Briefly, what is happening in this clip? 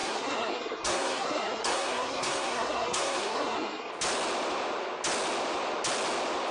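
FN Five-seven pistol firing 5.7x28mm rounds.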